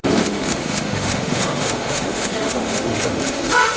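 Rapid camera shutter clicks from a bank of press photographers, several a second, over a murmur of voices, with a short horn-like tone near the end.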